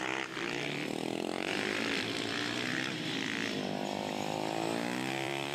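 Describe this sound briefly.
Supermoto motorcycle engines passing on a track, several bikes overlapping, their pitch rising and falling over and over as they accelerate and back off.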